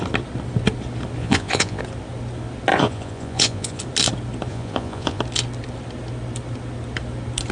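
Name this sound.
Lego bricks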